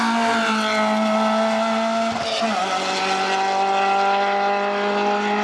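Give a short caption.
Racing hatchback's engine held at high revs under hard acceleration up a hill-climb course.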